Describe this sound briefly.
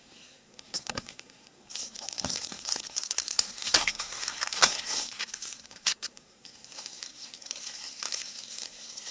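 Plastic bag packaging crinkling and tearing in irregular bursts as it is cut open and pulled off a small part.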